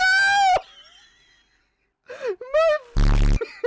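A loud, high-pitched voice held as a cry for about half a second, fading away. After a short pause there is a brief voiced sound and then, about three seconds in, a harsh buzz lasting half a second.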